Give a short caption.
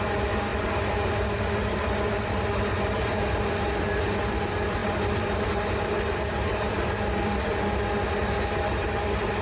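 Loaded iron-ore freight train rolling past at speed: a steady, loud rumble of its wagons' steel wheels on the rails, with a few steady tones over it.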